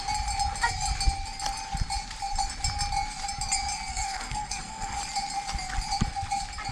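Bells on a flock of sheep ringing steadily as the flock is driven along, over scuffing and thudding of hooves and feet on dry, stony ground.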